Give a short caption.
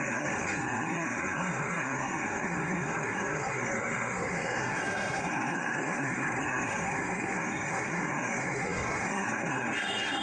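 JCB 3DX backhoe loader's diesel engine running steadily under working load, its pitch wavering slightly as the hydraulics are worked.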